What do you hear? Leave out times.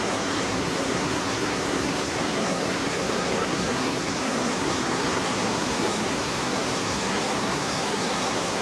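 Whitewater rapid pouring over rock ledges: a steady, loud rush of water noise without let-up.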